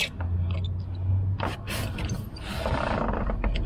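Small metal clicks and scrapes from a pick worked around the snap-ring groove on an A/C compressor, with a longer scraping rub about three seconds in.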